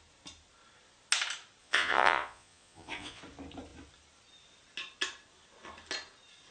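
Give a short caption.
Scattered knocks, clinks and scrapes of a hand screwdriver and an antique wooden Stanley Sweetheart spirit level being handled on a wooden workbench as its screws are backed out. Several louder clatters stand out.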